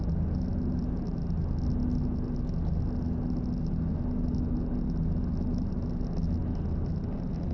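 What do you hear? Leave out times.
Running noise of a 500 Series Shinkansen heard from inside the passenger car at speed: a steady, loud rumble with hiss.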